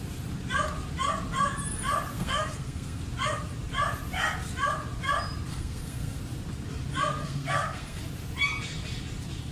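A dog barking in quick runs of short barks, about two or three a second, pausing for a couple of seconds past the middle before a few more, over a steady low hum.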